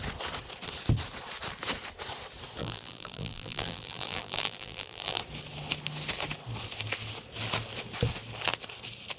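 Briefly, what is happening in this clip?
Plastic bubble wrap crinkling and rustling as it is pulled off a bicycle frame by hand, in dense irregular crackles.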